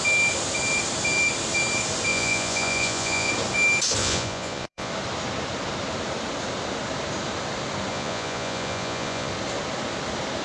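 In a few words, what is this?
train doors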